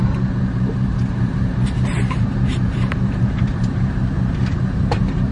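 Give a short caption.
Car running, heard from inside the cabin: a steady low engine and road hum, with a few faint short clicks.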